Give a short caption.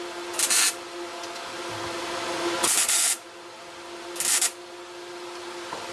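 Four short bursts of welding-arc sizzle as tack welds are laid on a sheet-metal rust-repair patch, with a steady hum between them.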